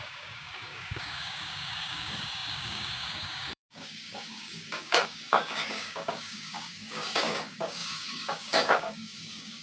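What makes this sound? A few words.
cooking pan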